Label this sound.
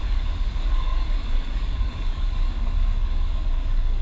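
car engine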